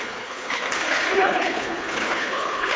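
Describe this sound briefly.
Live ice hockey play in an indoor rink: skates scraping the ice, a few sharp clacks of sticks and puck, and players' short shouts over a steady rink hum.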